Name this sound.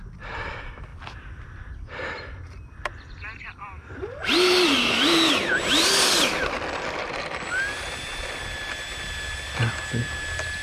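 electric motor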